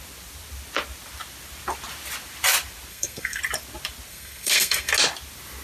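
Scattered light clicks and taps of a watercolour brush against a water pot and palette, the loudest a quick cluster about five seconds in, with faint watery sounds as the brush is rinsed between colours.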